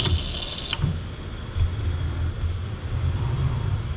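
Robot tool-change mechanism releasing the screwdriver in its rack: two sharp clicks about three-quarters of a second apart, with a steady high ringing tone between them. A low rumble follows as the UR10e arm lifts away.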